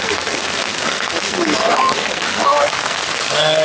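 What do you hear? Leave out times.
Steady crackling patter of rain falling, made up of many fine drops.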